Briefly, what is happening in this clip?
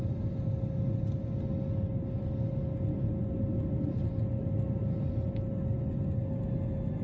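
Airliner cabin noise during the climb after takeoff.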